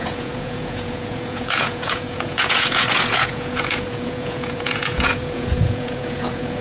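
Small plastic beads and their plastic compartment tray clicking and rattling lightly as fingers pick through them and thread a bead onto elastic cord, in a cluster of quick clicks about two to five seconds in, with a soft low bump near the end. A faint steady electrical hum underneath.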